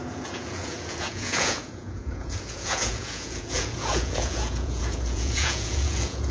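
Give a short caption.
Scattered rustles and sharp crinkles of paper kites and their bamboo frames being handled.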